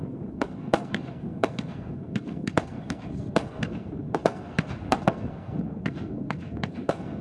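Aerial fireworks firing in rapid succession: an irregular string of sharp bangs and pops, about three a second, over a steady low rumble.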